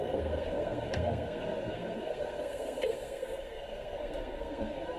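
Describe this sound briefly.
Muffled, steady underwater noise picked up by a camera submerged in a swimming pool, with the hiss and gurgle of scuba divers' exhaust bubbles.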